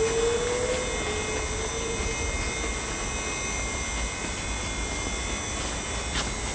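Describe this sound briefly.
Steady electrical hum and hiss.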